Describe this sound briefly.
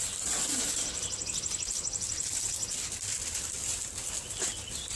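Puppies moving about and playing on gravel: scattered crunches and clicks of paws and toys on the stones.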